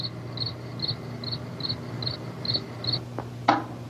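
A cricket chirping at a steady pace, about two and a half short chirps a second, stopping near the end, over a low steady hum. A single click near the end.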